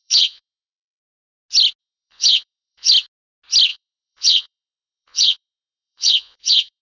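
Eurasian tree sparrow chick begging for its parent: a series of short, high chirps. Two come close together, then there is a pause of about a second and a half, then the chirps come roughly one every two-thirds of a second.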